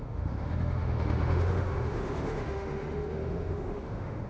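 Yamaha NMAX scooter riding, its engine and the wind and road noise of the ride growing louder about half a second in. A thin steady whine joins about two seconds in.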